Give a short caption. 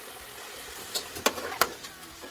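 Parboiled potato wedges deep-frying in a pot of hot oil, a steady sizzle.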